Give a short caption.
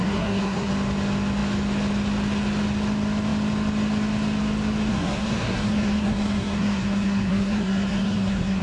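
Interior sound of a 1972 BMW 2002 tii's four-cylinder engine, rebuilt with twin Weber 45 carburettors and a race cam, running hard at high revs on the throttle, its pitch slowly climbing. Loud road and wind noise fills the cabin under the engine note.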